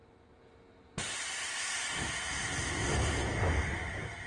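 Door engines of a Seibu 3000 series train car hissing loudly as they release air about a second in, with the sliding doors moving shut and low thuds under the hiss.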